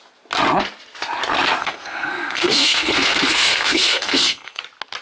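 Voices crying out in short, loud bursts without words, the longest and loudest outburst about halfway through, followed by a few light clicks near the end.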